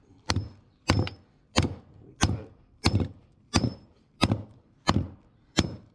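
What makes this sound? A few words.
hammer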